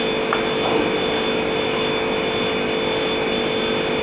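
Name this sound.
hum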